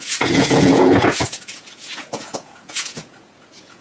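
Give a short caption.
Handling noise from a potted fishbone cactus and its hanging pot being worked with: rustling and light knocks, with a few louder rustling bursts.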